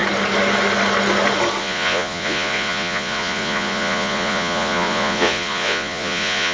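Bosch Logixx WAS32461GB washing machine turning its drum with wet pillows inside: water sloshing over a steady motor hum. The hum stops about two-thirds through, with a couple of sharp knocks as the load drops in the drum.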